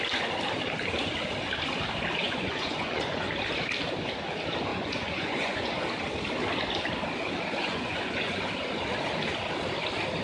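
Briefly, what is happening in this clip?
Muddy floodwater rushing down a street in a torrent.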